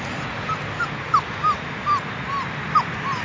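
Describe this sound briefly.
Puppy whimpering.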